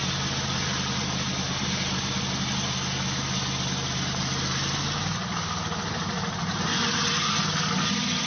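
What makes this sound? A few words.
ice saw engine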